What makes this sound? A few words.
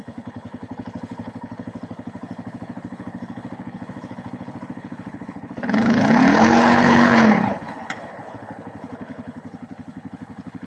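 ATV engine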